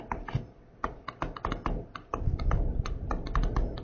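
Stylus tapping and scraping against a tablet screen while handwriting words, as a quick, irregular run of small clicks that gets denser after about a second.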